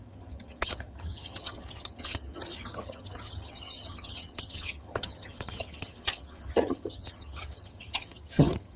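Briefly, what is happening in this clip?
A hand squeezing and kneading a wet mash of soaked brown bread, egg and milk in a steel bowl: irregular squelching, sticky smacks and occasional sharp clicks.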